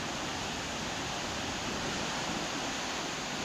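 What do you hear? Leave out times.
Waterfall in spate, a steady rush of falling water, swollen by heavy rain.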